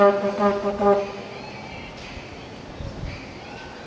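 A low, steady note pulsing about six times a second stops about one and a half seconds in. Quiet street ambience follows, with a faint low rumble about three seconds in.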